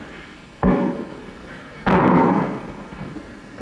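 Two sudden bangs in a workshop: a sharp knock about a second in, then a louder bang about two seconds in that fades out over roughly a second.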